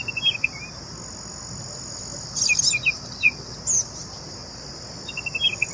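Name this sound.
birds and insects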